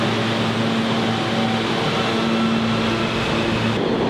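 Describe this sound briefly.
Subway train sounds.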